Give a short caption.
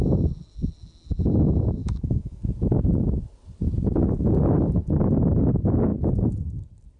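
Wind buffeting the camera's microphone in loud, irregular gusts.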